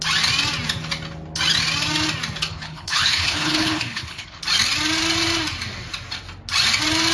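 Electric starter motor cranking the Kazuma Meerkat's 50cc four-stroke engine in five separate bursts of one to two seconds, each with a whine that rises and falls, on its first test fire with starter fluid.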